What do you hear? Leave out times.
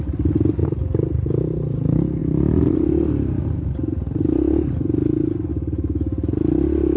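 Yamaha Serow 225 trail bike's single-cylinder four-stroke engine heard from on board, revving up and easing off again and again while riding up a rough dirt trail.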